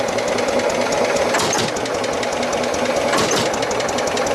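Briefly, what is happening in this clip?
Tractor engine running steadily with a fast, even knocking beat.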